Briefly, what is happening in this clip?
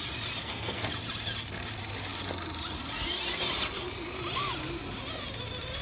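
Axial SCX10 II Deadbolt RC rock crawler's electric motor and gears whining as it crawls under load, its tyres scrabbling and grinding over rock.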